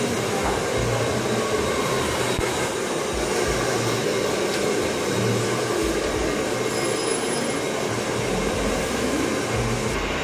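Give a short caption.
Handheld hair dryer blowing steadily as it dries wet hair.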